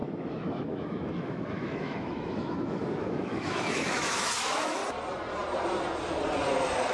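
Turbine-powered radio-control BAE Hawk model jet flying past, its microturbine a steady rushing whine that swells into a loud sweeping whoosh about three and a half seconds in as it passes close overhead, dips, then builds again near the end.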